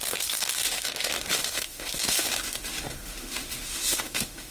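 Foil Pokémon booster pack wrapper crinkling and tearing as it is pulled open by hand: dense crackling for the first two seconds, then quieter, scattered crinkles.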